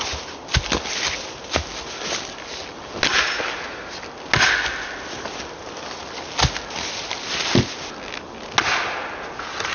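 Axe chopping into a felled birch log: about nine sharp blows at uneven intervals, with the hardest ones near the middle and just before the end.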